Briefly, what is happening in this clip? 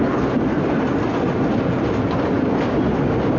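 Train of vintage New York City subway cars passing close by on an elevated track: a steady, loud rumble of the cars with the wheels clicking over the rail joints.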